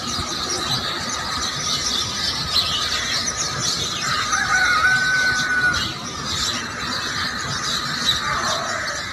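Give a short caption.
A chorus of many birds chirping and twittering together.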